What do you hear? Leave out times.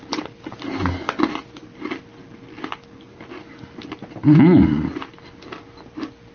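Chewing a crunchy birthday cake covered pretzel with the mouth closed: many small crisp crunches.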